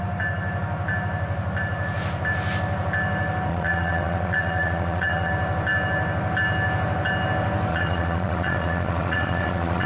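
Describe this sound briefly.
Canadian Pacific GP20C-ECO diesel locomotive approaching slowly, its engine drone growing steadily louder.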